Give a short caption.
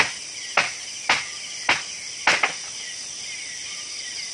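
Steady chorus of crickets and other insects.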